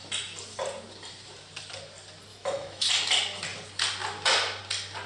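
Room noise in an audience hall between performances: scattered short knocks, taps and rustles. A low steady hum comes in about half a second in.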